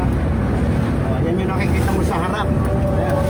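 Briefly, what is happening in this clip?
Engine and road noise of a moving vehicle heard from inside its cab: a steady, loud low rumble.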